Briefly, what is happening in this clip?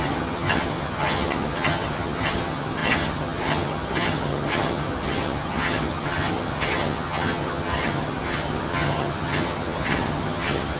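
Ratchet wrench clicking as M8 flange bolts are tightened into the back of a TV to fix the mount's VESA adapters.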